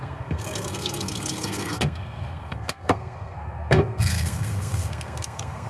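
Water being poured into a vessel, twice, its pitch rising as the vessel fills. Between the pours come several sharp clicks and knocks of a kettle and lid being handled on a small camping gas stove.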